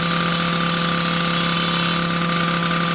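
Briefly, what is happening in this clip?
A power tool's motor speeds up and runs at a steady high pitch.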